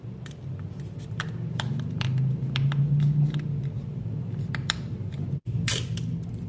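Light plastic clicks and crackles of a small plastic LED controller being handled while its double-sided adhesive tape backing is picked at and peeled, over a steady low hum. The sound cuts out for an instant about five and a half seconds in.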